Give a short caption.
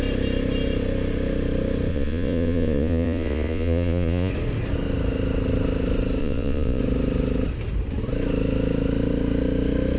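Motorcycle engine running under way, its note rising and falling with changes of speed.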